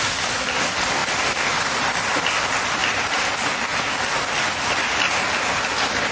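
Audience applauding, starting suddenly and keeping up a steady level.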